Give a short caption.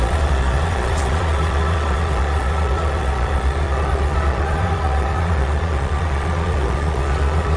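Fire engine's diesel engine running steadily at idle: a deep, even rumble with a steady hum over it.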